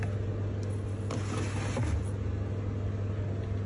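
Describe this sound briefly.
A cat rummaging in a kitchen cupboard: scattered light clicks and rustles of jars and packets over a steady low hum.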